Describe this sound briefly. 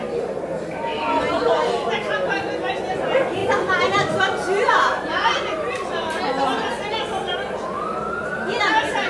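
Theatre audience murmuring and chatting in the dark.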